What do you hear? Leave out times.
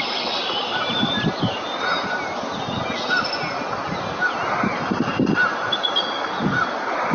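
Bald eagle calling at the nest.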